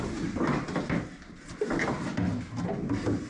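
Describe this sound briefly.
Electrical cable being pulled and fed through wooden basement framing: irregular rustling, scraping and knocking as the cable drags over joists and studs.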